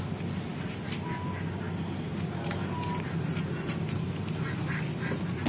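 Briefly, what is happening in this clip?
Newborn kittens giving a few faint, short mews over a steady low hum.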